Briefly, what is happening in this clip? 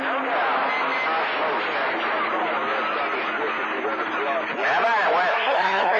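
CB radio receiving skip on channel 28: distant stations' voices come through the speaker hard to make out, under noise, with a low steady tone that comes and goes.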